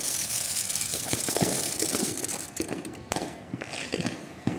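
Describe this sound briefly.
Phantom Fireworks Crown Jewel ground fountain spraying sparks with a loud, steady hiss.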